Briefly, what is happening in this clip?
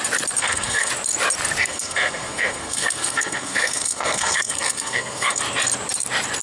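A small dog playing tug-of-war with a plush toy, making quick, busy play sounds with its breath and mouth amid jostling and rustling, dense and continuous throughout.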